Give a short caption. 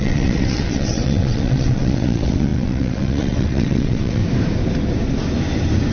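CSX double-stack intermodal freight train rolling past: a steady loud rumble of wheels on rail, with scattered clicks of the wheels over rail joints.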